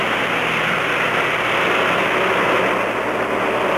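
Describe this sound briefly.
Cars driving along a dirt road.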